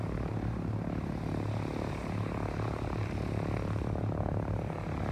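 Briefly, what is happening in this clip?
Light propeller airplane engines running with a steady low drone.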